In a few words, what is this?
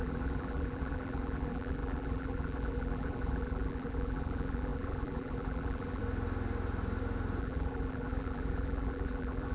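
lawn tractor engine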